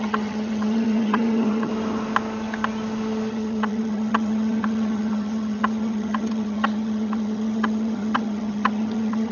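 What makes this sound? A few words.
RC airplane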